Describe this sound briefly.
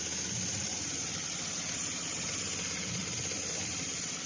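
HighTex MLK500-2516 heavy-duty CNC sewing machine running steadily, stitching ratchet-strap webbing, with a constant high hiss over the machine noise.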